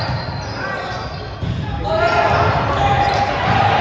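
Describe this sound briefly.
A volleyball bouncing on a hardwood gym floor.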